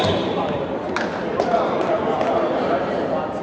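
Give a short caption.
A basketball being dribbled and bounced on a hardwood gym floor, repeated impacts echoing in the large hall, with voices calling out over the play.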